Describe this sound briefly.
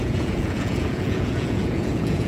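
Diesel locomotive of a narrow-gauge sugar-cane railway hauling a train of wagons, with a steady rumble of engine and wheels on the track throughout.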